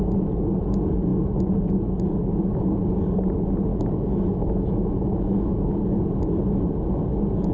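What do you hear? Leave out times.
Steady low rumble of wind and road vibration on a bicycle-mounted camera during a road-bike climb, with scattered sharp ticks.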